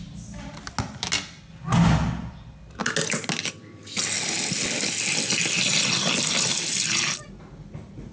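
Kitchen tap running into a plastic tub of fish in a stainless-steel sink as the fish are rinsed by hand, a steady rush of water lasting about three seconds in the middle. Before it come several sharp knocks and rattles of the plastic tub being handled, and after it the water stops.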